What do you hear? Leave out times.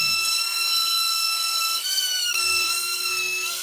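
Maktec compact trim router running with a steady high-pitched whine while its bit cuts a circular groove through wood on a pivot jig; the pitch sags briefly now and then as the bit takes load.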